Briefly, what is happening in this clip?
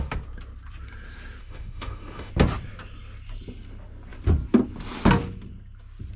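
A string of irregular hollow knocks and clunks on an aluminum jon boat's deck and hull as someone moves about the boat handling a dip net and a long pole.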